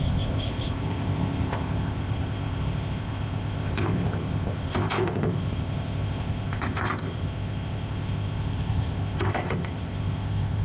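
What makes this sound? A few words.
excavator engine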